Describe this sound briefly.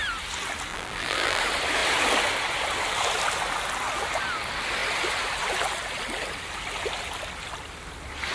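Ocean waves breaking on a beach.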